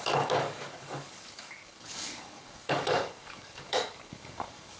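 Hands handling a sheet-metal car-radio box and its cables, rubbing and rustling at first. A couple of sharp clicks and knocks come about three and four seconds in.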